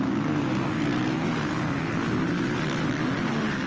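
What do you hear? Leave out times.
Motocross motorcycle engines racing on a dirt track, several bikes overlapping, their pitch rising and falling continually as the riders rev through turns and jumps.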